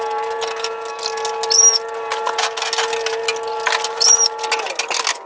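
A steady tone with overtones that drops slightly in pitch about four and a half seconds in. Over it come two short metallic clinks, about one and a half and four seconds in, from an adjustable wrench working a bolt on the steel cart frame.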